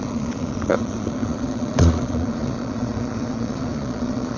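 A garbage truck's engine running steadily at a distance, with a brief higher noise about a second in and a sharp knock about two seconds in.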